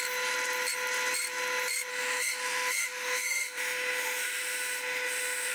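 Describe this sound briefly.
Metal lathe turning a taper on a silver-steel shaft with a carbide insert tool: the cut gives a steady whine of several pitches, broken by short gaps.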